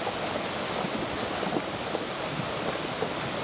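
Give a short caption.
Rain falling, with small drop ticks.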